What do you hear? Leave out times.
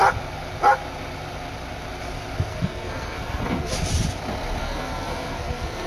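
Triaxle dump truck's diesel engine running steadily.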